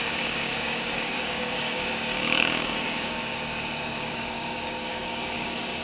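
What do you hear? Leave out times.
Can-Am Outlander 800 ATV's V-twin engine running at cruising speed, its pitch drifting slowly up and down, over a steady rush of wind on the helmet-mounted microphone.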